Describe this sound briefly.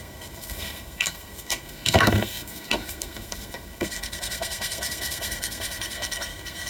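Alcohol marker nib scratching on a small piece of card as it is shaded, with scattered sharp clicks and knocks.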